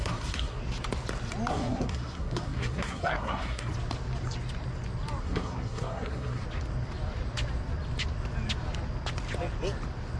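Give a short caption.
Pickleball rally: repeated sharp pops of paddles hitting the hollow plastic ball, with the ball bouncing on the hard court, over a steady low rumble. Faint voices come and go in between.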